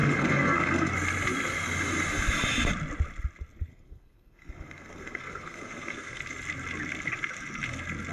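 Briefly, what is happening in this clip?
Scuba regulator breathing underwater.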